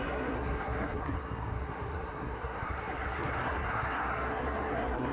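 Steady rush of highway traffic passing beneath an overpass, tyres and engines of trucks and cars, with a low rumble underneath; it swells about three and a half seconds in as vehicles go by.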